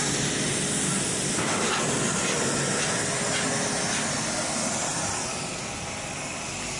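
CNC plasma cutting machine's torch hissing steadily with rushing air, with a few short clicks about one and a half to three and a half seconds in. The hiss eases slightly near the end.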